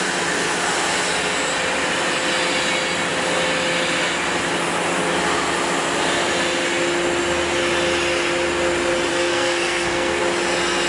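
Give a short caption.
Hydraulic static pile driver's power unit running under load as its crane boom slews, a steady mechanical hum with a whine on top.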